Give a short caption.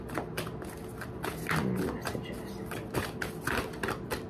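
A deck of oracle cards being shuffled by hand: a run of quick, irregular card flicks and slaps.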